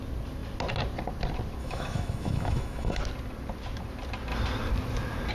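A few sharp metal clicks and taps as snap-ring pliers fit a retaining clip back onto the shaft of a new plastic drive gear in a garage door opener. The loudest click comes about two and a half seconds in.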